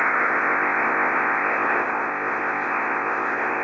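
Steady shortwave band noise hissing from a Yaesu FT-1000MP Mark V receiver tuned to 3.933 MHz on the 75-meter band, in a gap with no station transmitting.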